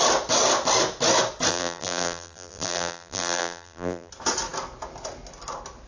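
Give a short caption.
Small cordless screwdriver running in many short stop-start bursts as it tries to drive a small machine screw through a steel strut tab into a metal bracket. The screw is not going in cleanly, which the owner puts down to its having been started at an angle and threaded improperly.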